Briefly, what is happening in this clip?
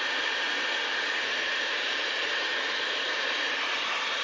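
Hoover Commercial upright vacuum cleaner's motor running steadily, a loud even rushing noise with a faint steady whine.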